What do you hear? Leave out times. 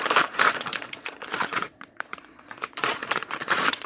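Plastic parts bags crinkling as they are handled and turned over.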